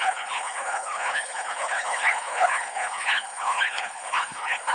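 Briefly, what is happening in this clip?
A pack of hunting dogs yelping and baying all at once, many high-pitched voices overlapping without a break.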